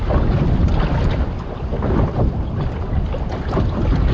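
Strong gusty wind buffeting the microphone over the rush of choppy sea and breaking swell around a small boat.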